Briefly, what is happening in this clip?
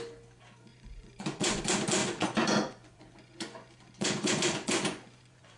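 Royal 440 manual desktop typewriter being typed on.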